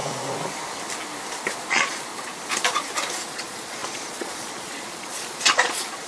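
Appenzeller and Entlebucher mountain dogs play-fighting, with scattered short, sharp scuffling and mouthing sounds; the loudest come in clusters about a third of the way in and near the end.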